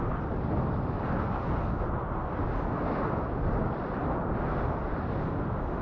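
Dull, steady rush of water and wind on an action-camera microphone as a surfboard catches and rides a wave, spray breaking over the board's nose.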